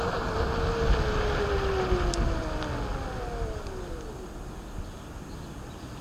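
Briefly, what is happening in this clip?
Onewheel V1 hub motor whining under a low rumble of the tyre on pavement and wind on the microphone.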